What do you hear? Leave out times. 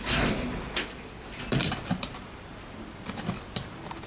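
A common marmoset climbing onto and grabbing at a camera: a string of taps, knocks and rustles from its hands on the camera body and lens.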